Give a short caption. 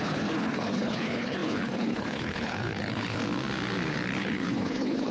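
Suzuki RM250 two-stroke motocross bike engine, heard from on board, revving up and falling back again and again as it is ridden hard round the track.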